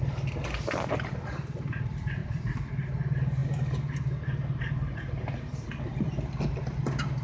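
Jeep engine running steadily at low speed while crawling over a rocky trail, with scattered clicks and knocks from the rough ground and a short burst of noise under a second in.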